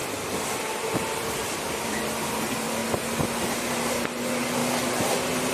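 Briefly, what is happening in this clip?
Shinano Railway Series 115 electric train heard from inside its motor car while accelerating away from a station: the DC traction motors and gears whine, rising steadily in pitch and growing louder over the running noise of wheels on rail.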